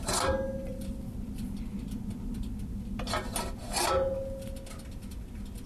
wood stove damper 02
I mess around with the damper on a wood stove as it burns. You can hear it heating up in the background.